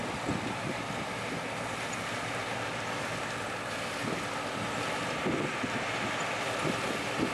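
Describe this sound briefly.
Oxbo Pixall corn harvester and the tractor pulling the cart running steadily at work, the machines picking corn and elevating ears into the cart.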